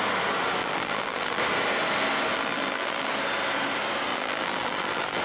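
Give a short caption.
John Deere 9460R four-wheel-drive tractor's diesel engine running steadily as the tractor moves slowly into a parking spot.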